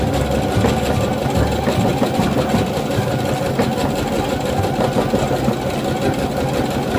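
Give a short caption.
Bernette Chicago 7 embroidery machine running a design, its needle stitching in a rapid, steady rhythm as the hoop carries the fabric under it.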